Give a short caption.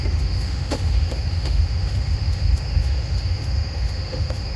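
Insects droning steadily on one high pitch over a low rumble.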